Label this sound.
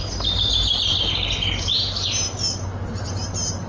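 bird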